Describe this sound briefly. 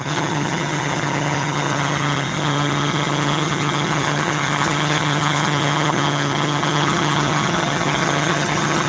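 Engine of a moving vehicle running steadily on a rough mountain road.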